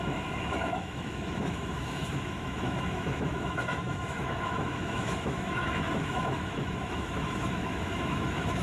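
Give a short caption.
Keio 5000 series electric train running at speed, heard from inside the passenger car: a steady rolling rumble of wheels on rail with a steady whine and a few scattered rail clicks.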